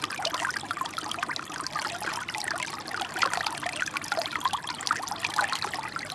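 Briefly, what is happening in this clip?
Shallow brook babbling over its bed, a steady, even run of small gurgles and trickles.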